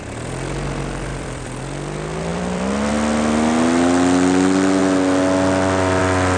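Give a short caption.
Paramotor engine and propeller running in flight.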